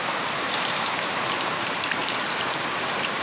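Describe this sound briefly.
Steady rain falling, with scattered individual drops ticking sharply against a hiss.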